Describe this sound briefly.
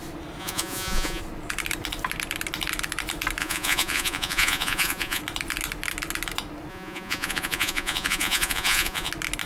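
Typing on a Bubble 75 mechanical keyboard with stock Gateron Ink Yellow linear switches, PBT keycaps and EVA foam.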